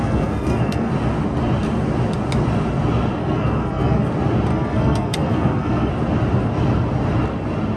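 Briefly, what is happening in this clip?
Steel coil slitting line running: rotary slitter knives cut a sheet-steel coil into narrow strips that feed onto a recoiler, making a steady, loud mechanical noise.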